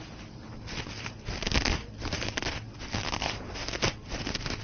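Irregular crunching and crinkling, a dense run of rustling crackles that starts about a second in and is loudest a little under two seconds in.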